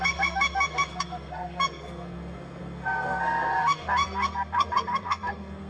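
Goose hunting call sounding a series of honks: quick runs of short, clipped honks at about five a second, broken about two and a half seconds in by a long held note, with a steady low drone underneath.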